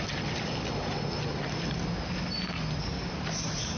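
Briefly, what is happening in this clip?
Outdoor background of a steady, high-pitched insect whine.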